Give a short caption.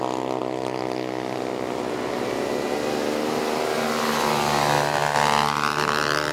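Small racing ATV engines running hard, their pitch rising and falling with the throttle as the quads accelerate through corners.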